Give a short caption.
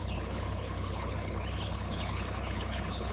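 Tractor engine running steadily, a low, even drone, with birds chirping now and then.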